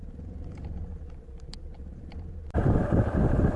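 Yamaha Serow 250 motorcycle riding on a wet road: a low engine and wind rumble with a few faint light ticks. About two and a half seconds in, the sound cuts suddenly to a much louder, rough, gusty rumble.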